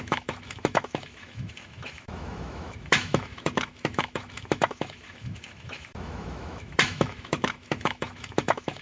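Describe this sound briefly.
A car tyre rolling over and crushing toothpaste tubes: a clatter of sharp cracks and snaps over a low steady hum.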